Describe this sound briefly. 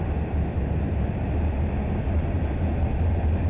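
Freight cars of a long manifest train rolling past.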